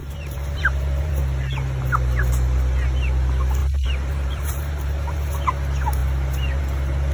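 A flock of white meat chickens peeping and clucking softly, scattered short high chirps over a steady low rumble.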